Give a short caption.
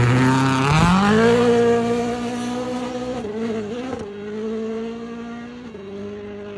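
Hyundai i20 N Rally1 car's turbocharged four-cylinder engine accelerating hard on gravel.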